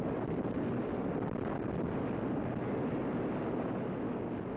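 Loud, steady rushing noise of an RAF search-and-rescue helicopter close by, with wind buffeting the microphone.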